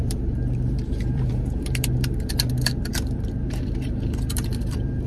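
Rice crackers being snapped and crunched, a scatter of sharp crackles, over the car's steady low hum.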